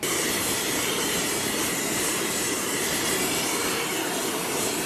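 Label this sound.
gas torch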